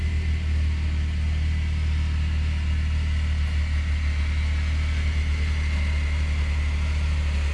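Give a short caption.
Engine of a lifted Jeep running at low, steady revs as it crawls slowly up a steep rutted off-road climb: a continuous low rumble.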